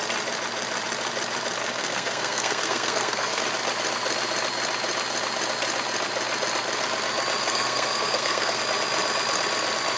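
Kenmore 158.1430 all-metal sewing machine running steadily at speed, stitching a very short zigzag close to a satin stitch, with a faint steady motor whine under the needle's clatter.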